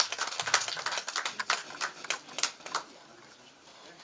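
Sparse hand clapping from a few people, irregular claps that thin out and stop about three seconds in.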